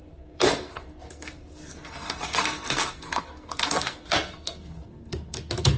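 Plastic handling noises from a Wahl hair clipper kit: a box and a hard plastic case knocked and opened, plastic guard combs and cord rattling, a run of sharp clacks and clicks. A plug is pushed into a wall socket near the end.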